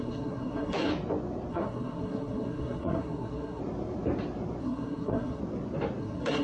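Refrigerator drawers and containers being handled and knocked about inside an open fridge: about nine irregular knocks and clatters. The sharpest come at the start and about half a second in.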